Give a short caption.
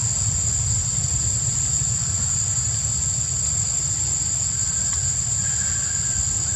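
Steady, high-pitched drone of insects, unbroken throughout, over a low rumble.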